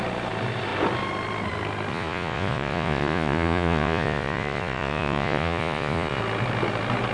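Case crawler bulldozer's engine running steadily as a low, even drone while the dozer pushes through brush.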